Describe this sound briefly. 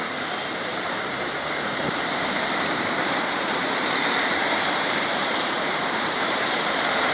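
Steady city traffic noise of cars and buses standing and moving slowly at a junction, a constant hum and hiss.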